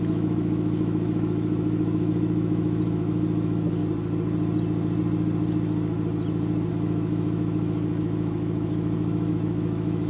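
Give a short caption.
A Cadillac ATS's 2.0-litre turbocharged four-cylinder idling steadily through a CORSA cat-back exhaust.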